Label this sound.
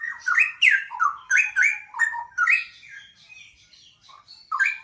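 straw-headed bulbul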